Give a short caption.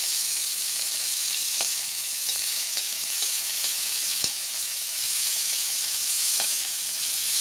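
Minced pork frying in hot oil in a wok with garlic and onion, a steady loud sizzle, while a metal spatula stirs it with frequent scraping clicks against the pan.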